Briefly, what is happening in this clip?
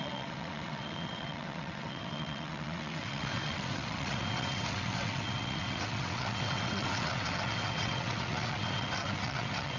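Engine of a tracked core-drilling rig running steadily.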